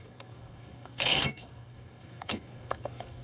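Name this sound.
electric motor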